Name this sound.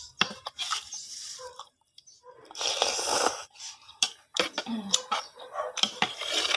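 slurping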